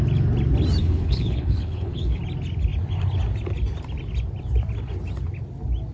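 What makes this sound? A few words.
duckling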